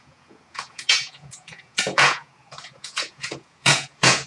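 Hands opening an Upper Deck hockey card box and handling its contents: a string of irregular short scrapes, taps and clicks of cardboard and plastic, loudest about two seconds in and again near the end.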